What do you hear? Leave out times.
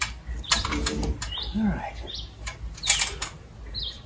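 Scattered light knocks and clicks at an irregular pace, with a few short bird chirps in between.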